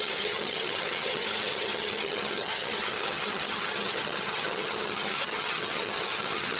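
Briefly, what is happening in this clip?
Talaris (De La Rue) Mach 6 coin sorter running at full speed, a loud steady clatter of one-penny coins being fed through, counted and sorted into the pots.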